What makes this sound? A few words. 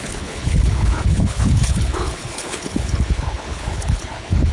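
thumps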